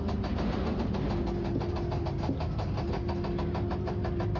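Fairground ghost-train car climbing the lift hill: a rapid, even clatter, about ten clicks a second, over a steady machinery hum.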